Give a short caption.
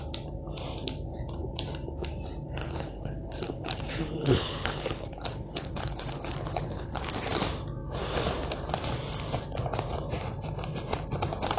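Scissors snipping through a flexible plastic parcel mailer, with the crinkle and rustle of the packaging as it is handled: many faint, irregular snips and crackles.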